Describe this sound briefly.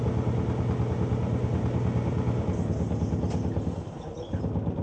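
Montgomery Ward Signature 2000 top-load washer in a spin with a load of shirts: the motor runs with a steady hum.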